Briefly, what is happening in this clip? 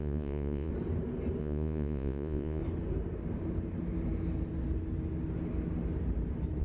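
Nuremberg tram running between stops, heard from inside the car: a steady rumble of wheels on rails under the whine of the electric traction motors, which shifts slightly in pitch now and then, with a few faint clicks.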